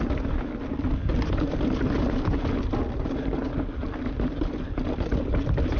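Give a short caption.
Riding noise from a mountain bike descending a rough trail: wind buffeting the camera microphone over the rumble of tyres on dirt, rock and dry leaves, with a steady low hum underneath.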